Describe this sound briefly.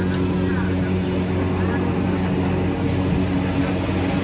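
Interior of a moving passenger train.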